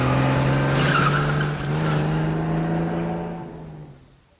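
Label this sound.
car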